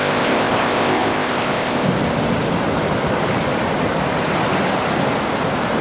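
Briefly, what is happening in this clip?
Ocean surf breaking and washing up on a sandy beach.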